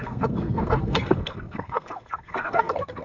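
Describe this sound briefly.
A crowd of chickens clucking and squawking with many short overlapping calls, with scattered knocks mixed in, as the birds are caught and crated.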